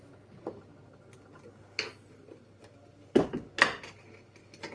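Sharp metallic clicks and taps of a tool working a reusable spring cotter pin out of a scooter's main-stand pivot bolt. The clicks are scattered, with the loudest few bunched together about three and a half seconds in.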